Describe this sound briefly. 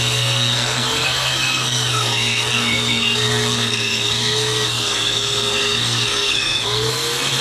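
A wire cup brush on a power tool, scrubbing steel rebar clean: a steady high whine over a scraping noise.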